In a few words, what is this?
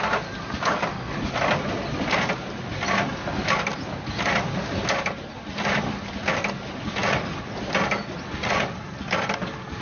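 potting machine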